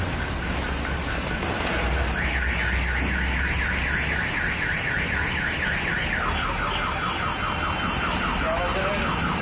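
Car alarm sounding: a rapid rising whoop repeated about five times a second, switching to a lower-pitched pattern about midway. A low rumble runs underneath in the first half.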